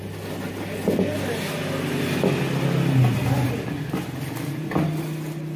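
A motor vehicle engine runs nearby, its hum rising a little in pitch and getting louder toward the middle, then fading. Three sharp knocks sound over it as a wooden rolling pin works the puffed rice and jaggery sheet on the table.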